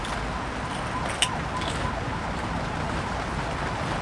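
Steady rain falling on a polycotton (TC) tent canopy, heard from inside the tent, with one light click about a second in.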